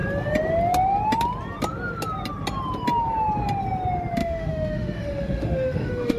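A siren winds up in pitch for about two seconds, then slowly winds down over the next four seconds. Under it are sharp, irregular knocks from a fish being chopped on a boti blade.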